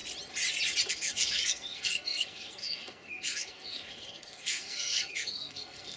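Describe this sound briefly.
A flock of bramblings calling noisily, with many short overlapping chirps and wheezy calls that come in busier and quieter waves.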